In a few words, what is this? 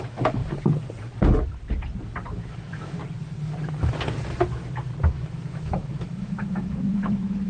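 footsteps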